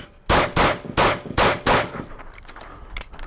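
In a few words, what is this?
pistol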